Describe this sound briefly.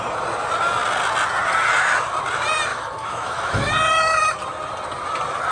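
A large flock of white laying hens clucking and chattering steadily.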